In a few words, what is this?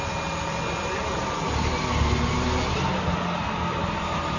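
reach stacker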